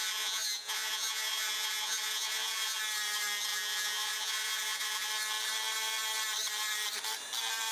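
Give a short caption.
Handheld rotary tool grinding a finned metal casting: a steady high whine over a grinding hiss.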